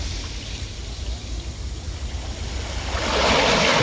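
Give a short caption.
Small sea waves washing onto a pebble beach.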